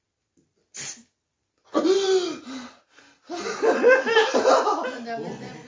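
Wordless vocal reactions to a labour-pain simulator's contraction at its peak: a sharp sniff-like breath about half a second in, then a drawn-out groaning "oh" and laughing.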